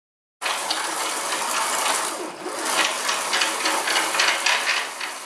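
A second of silence, then a home-built CNC plasma cutting table's gantry and torch carriage running along its rail: loud, uneven mechanical clatter with rapid clicks and rattles.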